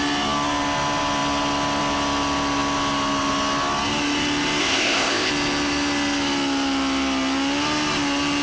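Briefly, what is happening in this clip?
Turbocharged Suzuki GSX-R1000 drag bike's inline-four engine blipped up and down a few times.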